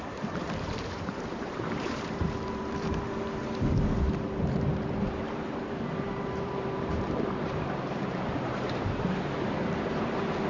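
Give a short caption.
Whitewater of a river rapid rushing and splashing around a kayak, growing steadily louder as the boat runs down into it, with low rumbles of wind on the microphone.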